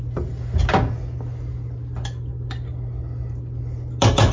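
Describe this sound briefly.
Quick runs of sharp taps, three to five at a time, as a spatula is knocked against the rim of a cooking pot to shake off pesto scraped from the jar, with small scraping clicks between them.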